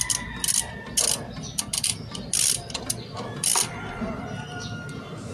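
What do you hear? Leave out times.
Socket ratchet wrench working the bolt that holds the ABS sensor on a scooter's rear wheel, to remove the sensor.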